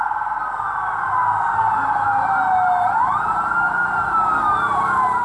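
Police vehicle sirens, loud: a fast warbling siren with a slower wailing tone over it. The wail falls, sweeps sharply up about two and a half seconds in, then falls again.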